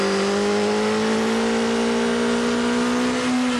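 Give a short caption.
Honda CBR Fireblade's inline-four engine heard from onboard at track speed, its pitch climbing under acceleration and falling away as the throttle closes.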